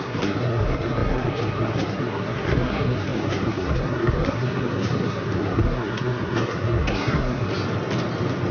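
Vegetable fritters deep-frying in hot oil in a wok: steady sizzling with scattered crackles and pops as the batter crisps.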